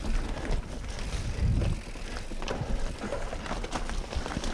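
Vitus Sentier mountain bike ridden down a rough dirt trail: tyres rumbling over the ground while the chain and frame rattle with many sharp clicks and knocks, and a heavier thump a little under two seconds in as the bike hits a bump.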